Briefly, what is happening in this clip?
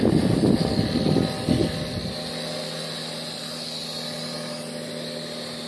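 WLtoys V959 toy quadcopter's small electric motors and propellers whining steadily in flight.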